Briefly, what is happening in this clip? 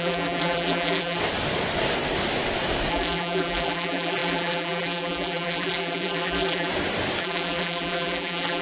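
Waterfall.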